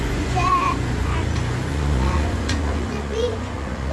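A young girl's voice in a few short, wavering sung or called-out snatches, over a steady low rumble.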